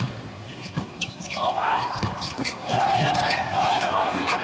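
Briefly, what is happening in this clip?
Volleyball rally in a large indoor hall.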